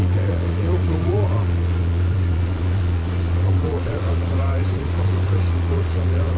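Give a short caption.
Outboard engine of a small motorboat running at a steady cruising speed: a constant low drone, with water rushing past the hull.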